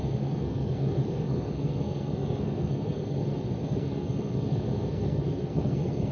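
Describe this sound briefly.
Steady low rumble of a car driving, heard from inside the cabin: engine and tyre noise on the road.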